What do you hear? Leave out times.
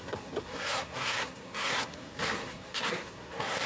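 Mittened hands scooping and packing snow.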